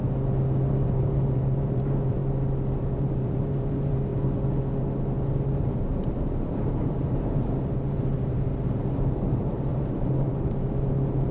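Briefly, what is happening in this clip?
Volkswagen Golf Mk8 1.4 TSI accelerating at motorway speed of about 170–195 km/h, heard from inside the cabin as a steady engine drone over tyre and wind noise.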